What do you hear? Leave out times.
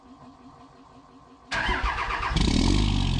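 Dodge Ram pickup's Cummins diesel engine cold-starting, heard at the tailpipe.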